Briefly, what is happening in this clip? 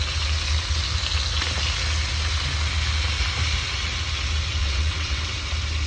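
Whole fish shallow-frying in oil in a nonstick pan, sizzling steadily, with a steady low rumble underneath.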